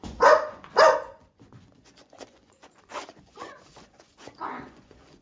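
A dog barking: two loud barks about half a second apart near the start, then a few quieter ones.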